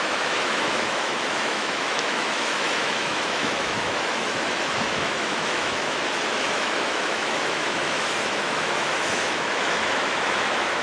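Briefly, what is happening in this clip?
Rough sea surging and washing against a stone seawall: a steady, continuous rush of churning surf.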